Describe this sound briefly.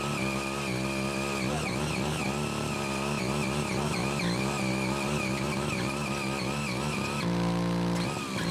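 Small engine of a CY80 mini rotary tiller running steadily under load as its six rotary tines churn through weedy soil, its note wavering slightly.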